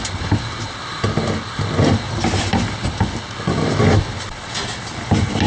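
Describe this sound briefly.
Hand-lever bench shear cutting through sheet steel.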